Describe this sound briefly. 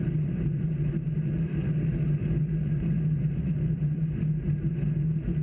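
Steady low drone of travel noise from a vehicle moving along a street, picked up by a camera riding on it, holding one pitch throughout.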